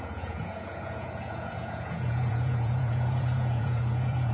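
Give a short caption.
Tormach PCNC 1100 CNC mill running.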